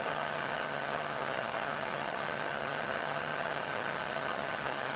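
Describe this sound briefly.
Ship's engine-room machinery running: a steady drone with a constant hum in it, no change throughout.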